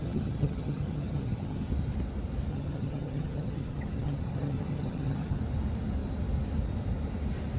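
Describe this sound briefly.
Steady low rumble of the vehicle cabin, as with the engine running, with several short clicks and rustles from plastic USB connectors being handled and plugged together.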